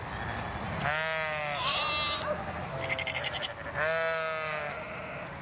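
Sheep in a large flock bleating. Two loud, wavering bleats come close by, about a second in and again about four seconds in, with fainter bleats from the flock between them.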